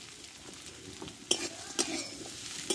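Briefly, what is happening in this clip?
Cut potato sticks sizzling as they fry in oil in a metal karai, while a metal spatula stirs them, scraping and clacking against the pan now and then.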